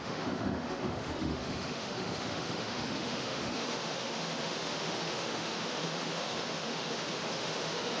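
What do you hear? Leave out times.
Heavy thunderstorm downpour hissing steadily.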